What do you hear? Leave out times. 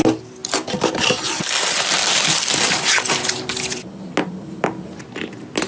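Small metal parts being handled and fitted on a Soviet boxer-twin motorcycle engine: scattered clicks, clinks and knocks.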